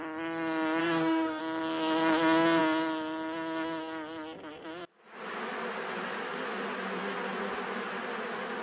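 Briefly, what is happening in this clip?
Honey bees buzzing: a close, pitched buzz that wavers in pitch and loudness.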